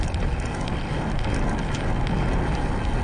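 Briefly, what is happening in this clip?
Wind buffeting the microphone of a camera mounted on a moving road bike, over the rolling noise of the tyres on asphalt, with many small clicks and rattles scattered throughout.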